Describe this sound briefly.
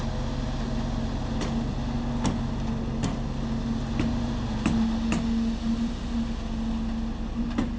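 Concrete-pour machinery running steadily: the deep rumble of the pump and mixer truck diesels under the constant hum of an electric poker vibrator working the wet concrete.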